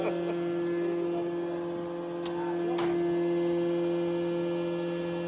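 Hydraulic metal baler's power unit running with a steady hum of a few tones, with a few short clicks partway through and near the end.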